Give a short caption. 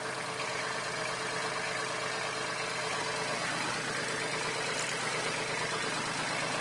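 Engine of a wheeled demolition machine running steadily at a constant speed while it works a concrete slab.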